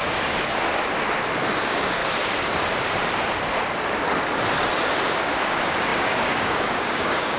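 Wind-driven waves on a freshwater lake breaking and washing over shoreline rocks, a steady rushing wash, with wind buffeting the microphone.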